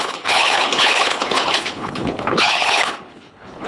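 Airsoft electric guns firing rapid full-auto bursts: a brief one at the start, a long burst lasting over a second and a half, and a shorter one near three seconds in. The firing then stops.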